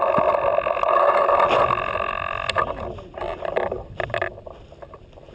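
Muffled handling noise on a paintball marker, picked up through a GoPro housing mounted on its barrel: a steady noise that fades about three seconds in, then several sharp knocks.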